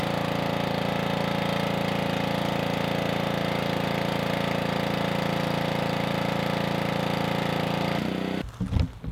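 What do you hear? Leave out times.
Small gasoline engine of a pressure washer being started.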